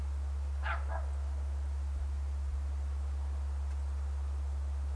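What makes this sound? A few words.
dog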